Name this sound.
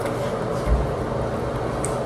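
water tap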